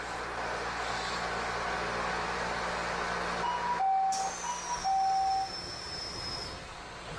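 Inside a Kobe Electric Railway train car standing at a station: a steady rumble of the car, then a high-low two-note chime sounds twice about halfway through, signalling the doors closing. A high electric whine from the traction equipment then starts and slowly falls in pitch as the train begins to pull away, and a second falling whine begins near the end.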